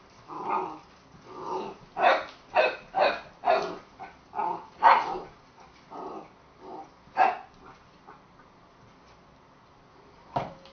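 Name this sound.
dog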